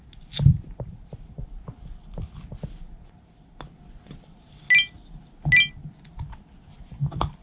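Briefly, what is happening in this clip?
A Shiba–Beagle mix dog gnawing on a stalk of green bamboo: irregular crunches, sharp clicks and dull knocks of teeth on the hard stalk, in bursts with short lulls between.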